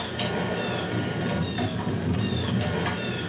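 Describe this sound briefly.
Soundtrack of a projected two-screen video.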